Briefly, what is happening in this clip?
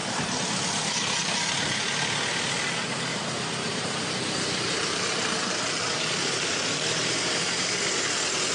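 Jet engines of Air Force One, a four-engine Boeing 747, running as the airliner taxis: a steady rushing hum that grows slowly louder.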